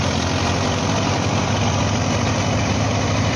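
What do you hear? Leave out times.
Massey Ferguson 240 tractor's three-cylinder diesel running steadily under load, turning a wheat thresher through its PTO shaft.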